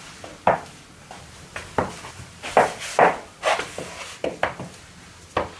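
Irregular sharp clicks and knocks, about eight, thickest in the middle: high-heeled pumps stepping and turning on a wooden floor.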